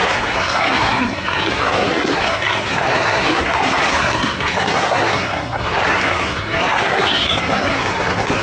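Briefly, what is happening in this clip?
Feet wading through shin-deep floodwater: irregular sloshing and splashing of the water with each step.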